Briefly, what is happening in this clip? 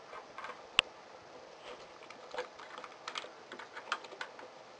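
Hands handling small parts and a plastic lamp housing while fitting LED strips into a desk lamp head: irregular sharp clicks and taps, a few of them much louder.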